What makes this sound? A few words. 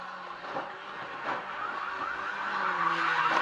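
siren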